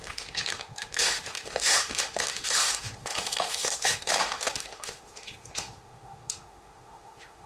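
A trading card pack's wrapper crinkling and tearing as it is ripped open by hand, dense rustling for about five seconds, then a few light ticks and rustles as the cards inside are handled.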